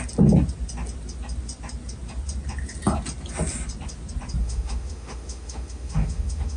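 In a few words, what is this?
watch movement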